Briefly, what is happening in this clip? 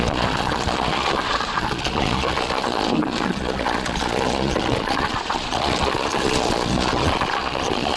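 Mountain bike riding a rough downhill dirt singletrack: a continuous jumble of rattles and knocks from the bike over bumps, with tyre noise on the dirt and tall grass swishing against the handlebars, and a few harder knocks.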